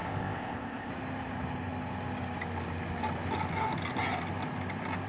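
SANY SY220C crawler excavator's diesel engine running steadily. Between about two and a half and five seconds in there is scraping and crunching as the bucket works the sand.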